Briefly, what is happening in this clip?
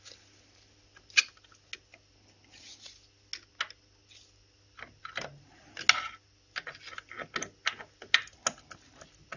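Irregular small metallic clicks and taps of pliers working at a gear and its circlip on a motorcycle gearbox layshaft, a part that will not come off. A faint steady low hum runs underneath.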